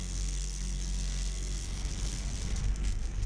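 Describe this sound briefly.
Land Rover 110's engine running steadily under way, heard from inside the cab, with a high hiss of tyres on the wet road and rain on the body.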